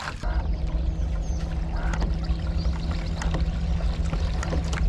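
Bass boat's electric trolling motor humming steadily over a low rumble, starting about half a second in and easing near the end, with a few light clicks.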